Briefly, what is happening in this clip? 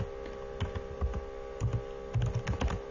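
Typing on a computer keyboard: quick, irregular keystrokes clacking as a line of code is entered, over a faint steady hum.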